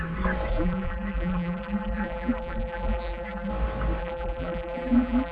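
Steady electrical mains hum with a low drone and faint held tones. Among them are faint low notes that shift pitch every second or so.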